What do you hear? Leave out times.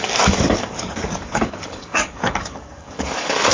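A cardboard rifle box being opened and its packing handled: irregular rustling, crinkling and scraping, with a few sharp clicks and knocks.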